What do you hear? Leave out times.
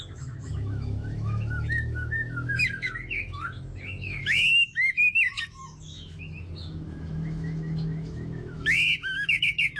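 Orange-headed thrush singing.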